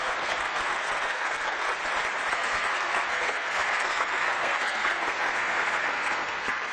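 A large audience applauding, dense steady clapping that fills the hall.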